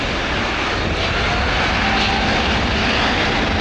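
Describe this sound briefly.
Jet engines of a Qatar Airways Airbus A350-900, Rolls-Royce Trent XWBs, passing close.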